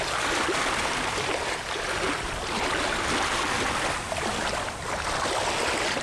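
Sea water rushing and splashing along the hull of a moving sailboat, swelling and easing every second or two as the waves pass.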